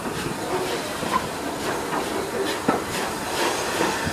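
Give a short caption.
Train hauled by a rebuilt Bulleid Battle of Britain class Pacific steam locomotive pulling slowly away, heard from the leading coach: steam hissing and the wheels clicking and knocking irregularly over rail joints and points.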